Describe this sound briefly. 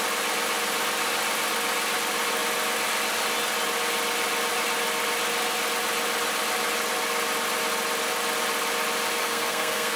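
A 2010 Toyota Camry's 2GR-FE 3.5-litre V6 idling steadily while still warming up after a cold start, at about 158,000 miles, heard from in front of the car with the hood up.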